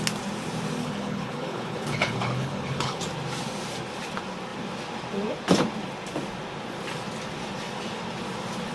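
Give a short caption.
Paper pads and card covers being handled and fitted together on a workbench during hand bookbinding: rustling and shuffling with a few sharp knocks.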